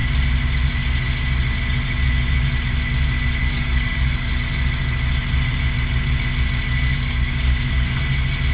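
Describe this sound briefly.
Concrete pump truck's diesel engine running steadily at idle.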